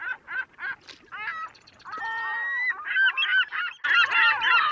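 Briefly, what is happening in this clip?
A flock of gulls calling.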